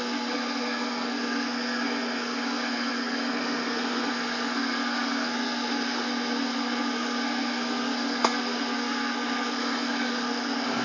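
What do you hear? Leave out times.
Grizzly milling machine running with a steady hum while milling a steel plate with an end mill.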